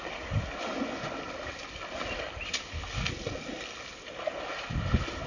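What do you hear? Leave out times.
Herd of African elephants wading and drinking in a waterhole: faint water sounds with a few soft low thumps and a couple of brief ticks.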